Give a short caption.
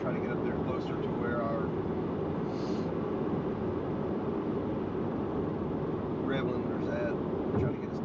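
Chevrolet C8 Corvette's LT2 V8 with ported heads and an aftermarket cam, heard from inside the cabin.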